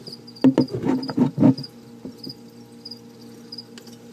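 Crickets chirping in a steady run of short, high chirps. A cluster of knocks and rustles comes about a second in.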